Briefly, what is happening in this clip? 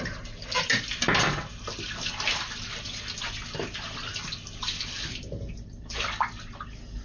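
Knife scraping and dry onion skins crackling as onions are peeled by hand, with scattered small clicks.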